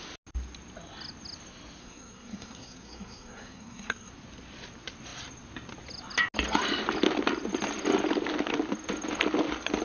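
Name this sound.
boiling eggs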